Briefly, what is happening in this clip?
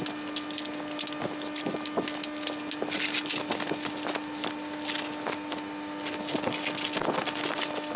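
Heavy rubberised fabric of a deflated inflatable kayak rustling and creasing in uneven swells as it is rolled up tightly, squeezing the air out.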